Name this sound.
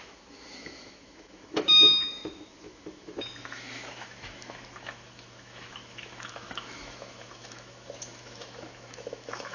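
frying eggs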